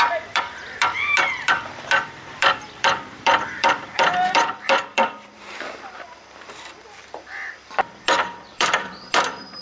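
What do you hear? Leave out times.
Hammer striking a screwdriver set against the handle rivets of an old crosscut saw, knocking the handle loose from the rusty blade.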